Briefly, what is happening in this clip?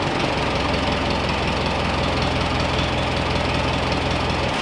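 Allis-Chalmers D17 tractor's four-cylinder gasoline engine catching and running steadily, its speed shifting a few times.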